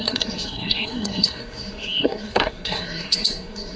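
Birds chirping, with a few light clicks and taps of a metal spoon against steel bowls as cooked rice-flour dough is scooped out; the loudest tap comes about two and a half seconds in.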